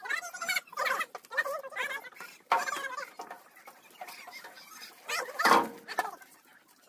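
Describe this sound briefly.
Domestic fowl calling repeatedly in short warbling bursts.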